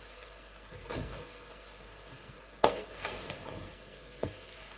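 Long-handled metal spoon stirring rice in a metal pan, with a few scrapes and clinks against the pan, the loudest about two and a half seconds in, over a faint steady hiss.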